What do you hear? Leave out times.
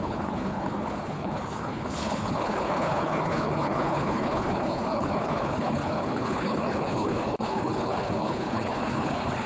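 A convoy of MAN emergency trucks and vans driving slowly past, their diesel engines running steadily and swelling as a heavy truck passes close.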